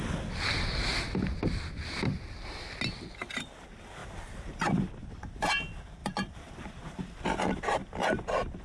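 Scissor points stabbing and scraping at the lid of a steel corn can: an irregular run of sharp taps and scrapes, some with a brief metallic ring, punching a hole in the lid in place of a can opener.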